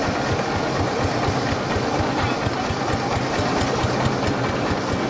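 Long-tail motorboat engine running steadily under way, with a rapid, even firing beat, heard from aboard the boat.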